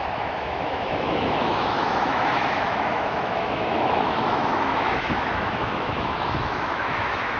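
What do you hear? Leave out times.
Vehicles passing by.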